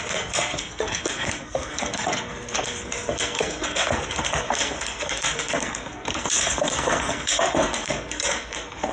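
A Rottweiler puppy's claws clicking and tapping irregularly on a hardwood floor, several clicks a second, as the dog steps and shifts about.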